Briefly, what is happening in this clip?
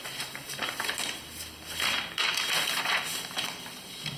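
Typing on a computer keyboard.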